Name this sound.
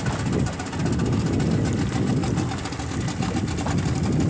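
outboard motor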